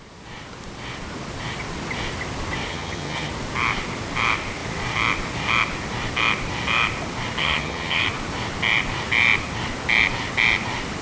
crex crex and evening silence, Rasina
phasing crex crex calls in the field
Põlvamaa, Estonia, 28 June 2010, 00:12